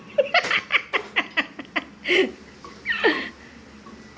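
A person laughing: a quick run of short breathy bursts, about five a second, then two more short laughs, the last falling in pitch.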